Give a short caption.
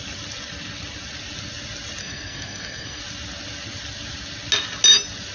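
Green beans and carrots sizzling softly in a stainless steel frying pan on the heat, a steady low hiss.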